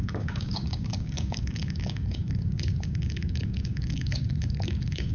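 Dense, irregular crackling and crunching over a steady low rumble.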